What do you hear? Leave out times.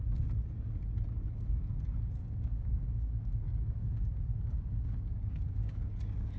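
Volkswagen Type 2 bus heard from inside the cab, driving over a rough dirt track: a steady low rumble of engine and tyres, with scattered rattles and knocks from the body over the bumps.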